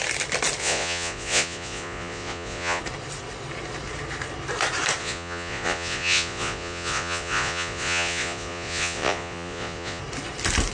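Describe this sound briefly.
Cellophane shrink wrap being torn and crumpled off a cardboard box of trading cards.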